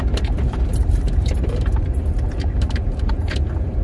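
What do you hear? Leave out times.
Minivan driving slowly over a rutted dirt road, heard from inside the cabin.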